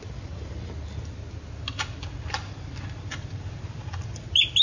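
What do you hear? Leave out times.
Ducklings peeping.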